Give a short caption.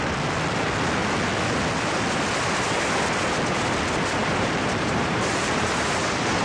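Steady rushing wind on an exterior car-mounted camera's microphone while the car drives at track speed, with tyre and road noise beneath. The rush holds an even level throughout, with no clear engine note standing out.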